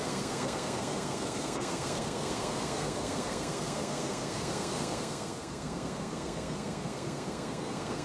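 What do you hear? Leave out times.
Steady rush of a river waterfall, white water cascading over rock ledges, with some wind on the microphone.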